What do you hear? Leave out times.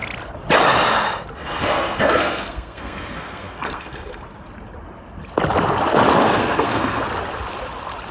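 Beluga whales surfacing beside a kayak, blowing through their blowholes in several short, breathy puffs, with water sloshing.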